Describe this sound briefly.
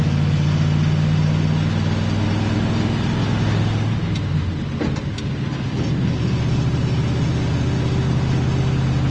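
Old farm truck's engine running under way, heard from inside the cab.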